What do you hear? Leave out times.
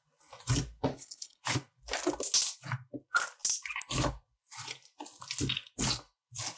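Hands squeezing and pressing a clear glitter slime, giving quick irregular crackles and pops.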